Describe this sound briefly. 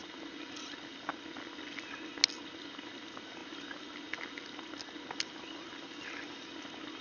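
Cloth-covered fingertip rubbing polishing paste over an aluminium-bronze Australian one-dollar coin: soft squishy rubbing with scattered sharp clicks, over a faint steady hum.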